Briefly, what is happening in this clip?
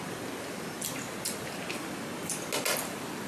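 A quiet room with a few faint, short clicks and small handling noises.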